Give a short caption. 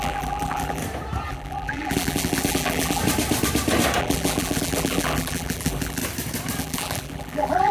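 Paintball markers firing in rapid streams of shots.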